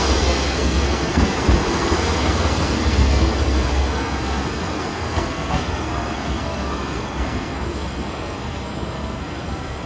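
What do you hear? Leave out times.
Red JR West KiHa 47 diesel railcars approaching and running past at low speed, with a low diesel rumble and wheels clacking over rail joints.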